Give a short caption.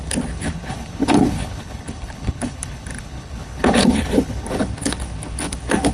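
A screwdriver prying and scraping at a car's rear wheel-well liner and its fasteners, heard as scattered sharp clicks, scrapes and knocks.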